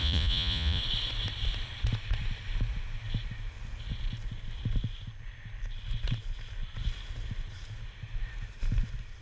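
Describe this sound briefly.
Edges scraping and hissing over groomed piste snow during a fast descent, with wind buffeting the body-worn camera's microphone as a steady low rumble.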